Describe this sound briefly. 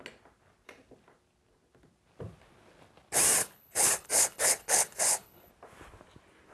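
DeWalt 18V cordless drill driving a screw through a tip-out tray hinge into a wooden drawer front.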